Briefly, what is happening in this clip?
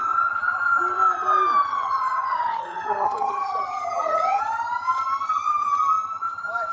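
Several emergency-vehicle sirens wailing together, each a slow rising and falling wail, overlapping and out of step with one another.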